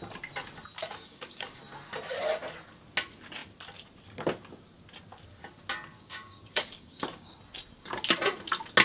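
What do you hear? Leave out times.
Clinks and scrapes of an enamel bowl scooping from a large metal cooking pot, with hens clucking in the background.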